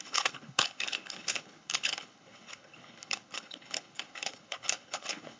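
Light, irregular clicks and taps of a plastic toy train engine being handled and turned over in the hands, its wheels and side rod moving.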